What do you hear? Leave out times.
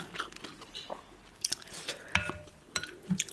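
Close-miked eating of ramen: slurping and chewing mouth sounds, with chopsticks and a soup spoon clicking against a glass bowl.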